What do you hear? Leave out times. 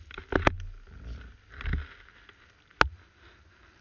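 Bumps, knocks and low rumble picked up through a ski-mounted action camera as the ski is shifted and knocked in the snow.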